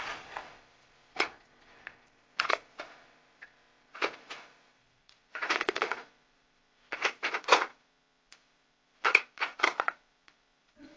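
A short rustle of foil and plastic packaging being handled, then groups of light plastic clicks and taps as small items and plastic organiser drawers are handled.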